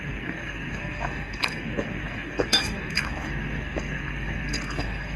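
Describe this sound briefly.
Metal spoon clinking and scraping against a ceramic plate while eating: about six sharp clinks with a brief ring.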